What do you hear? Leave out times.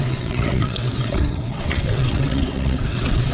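Hand-cranked metal meat grinder being turned, its auger forcing a chocolate bar through the die plate.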